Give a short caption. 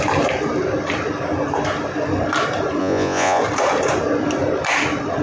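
Cooked crabs being set down on top of rice in a nonstick pot.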